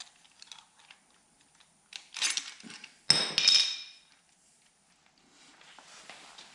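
Steel timing chains and sprockets of a Jaguar E-Type Series II's XK straight-six clinking and rattling as the chain assembly is handled onto the block, with a loud metallic clank that rings briefly about three seconds in, then quieter handling noise.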